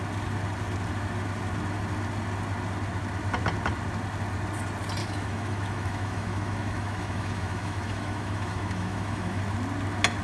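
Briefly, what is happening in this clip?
A wooden spatula stirring kimchi fried rice in a nonstick wok over a steady low hum.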